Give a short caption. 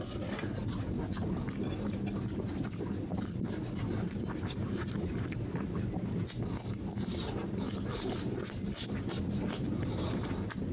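Close-miked eating sounds: wet chewing, sucking and lip smacking on spicy duck feet curry and rice eaten by hand, with many short sharp clicks scattered throughout.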